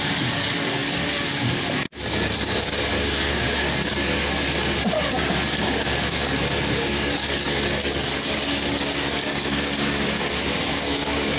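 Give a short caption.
Steady running noise of a shrink wrapping machine's blower and conveyor, with small crinkling clicks of shrink film as a wrapped cup is handled.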